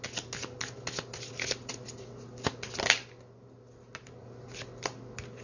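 A deck of cards shuffled by hand: a quick run of light flicking clicks for about three seconds, then a few scattered taps as the shuffling slows.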